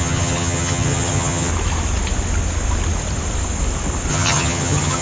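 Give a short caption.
Kayak paddling on calm water: faint drips and light splashes from the paddle over a steady low rumble and a steady high hiss.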